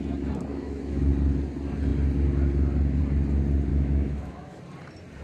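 A large engine running steadily with a deep hum, which cuts off about four and a half seconds in.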